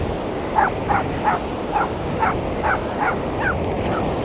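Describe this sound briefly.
Seagull calling: a few short calls.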